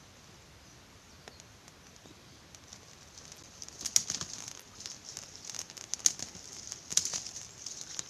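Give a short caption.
Dry grass and twigs crackling and popping as a small campfire catches.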